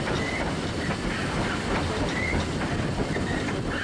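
Victorian Railways K class steam locomotive K160 rolling slowly along a station platform, heard from its footplate: a steady rumble and clatter from its wheels and running gear, with short high squeals several times, typical of wheel flanges on the track.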